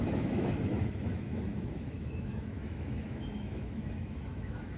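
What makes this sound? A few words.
freight train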